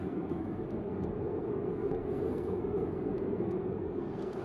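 Steady drone of a car driving slowly, heard from inside the cabin: a low, even rumble of engine and tyres.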